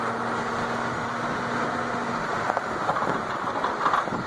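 Fire truck's engine running in traffic, heard from an open seat on the truck: a steady hum for the first half or so, then rougher, uneven noise.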